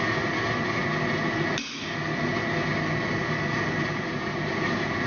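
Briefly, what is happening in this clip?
Hand hammer striking hot steel on an anvil.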